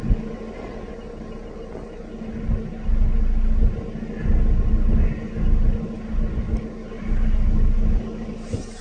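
A car engine idling with a steady hum, overlaid by repeated heavy low rumbles on the microphone, mostly from about three to eight seconds in.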